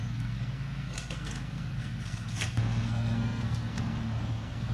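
A steady low mechanical hum that grows louder about three seconds in, with a few faint ticks and scrapes of a fillet knife slicing along a striped bass on a wooden cutting board.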